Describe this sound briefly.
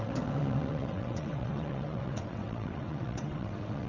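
Desktop laser jewelry welding machine running with a steady hum.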